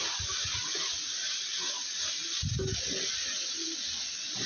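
Sprouted chickpeas, moong and moth beans sizzling in an uncovered kadhai, with a wooden spatula stirring and scraping through them. A few louder strokes of the spatula come about halfway through.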